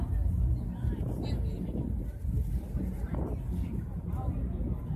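Wind buffeting the phone's microphone, a loud, steady low rumble, with faint voices in the background.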